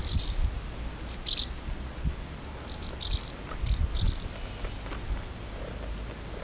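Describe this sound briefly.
Roe deer fawn suckling goat milk from a plastic bottle.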